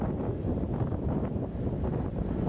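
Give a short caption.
Wind buffeting the microphone on an open ship's deck at sea, a loud steady rush with several stronger gusts, over the sound of the water and the ship under way.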